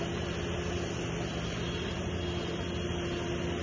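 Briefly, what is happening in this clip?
Bulldozer's diesel engine running steadily, a constant drone.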